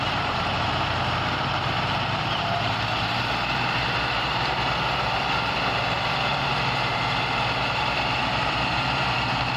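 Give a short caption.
Diesel tractor engines of a Belarus 510 and a Massey Ferguson 260 running steadily under heavy load while pulling a fully loaded trolley through soft soil.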